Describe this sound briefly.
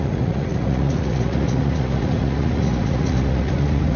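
MAN D2066 LOH07 six-cylinder turbodiesel of a Neoplan Starliner coach running steadily, heard from inside the coach as a continuous low drone.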